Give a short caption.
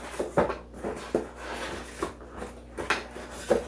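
Cardboard box and plastic packaging tray being handled as a boxed telephone is slid back into its box: irregular scraping, rustling and knocks.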